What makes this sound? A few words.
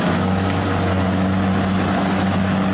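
engine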